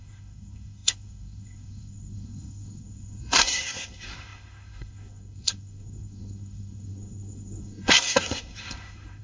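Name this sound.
suppressed rifle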